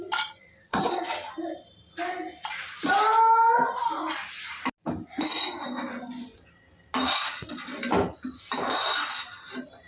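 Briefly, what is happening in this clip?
Steel spoon scraping and clinking against a frying pan and a steel plate as fried bread pieces are stirred and scooped out, in a series of separate short scrapes and clinks.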